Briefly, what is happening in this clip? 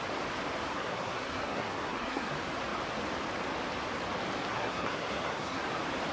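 Steady rushing of fast-flowing river floodwater.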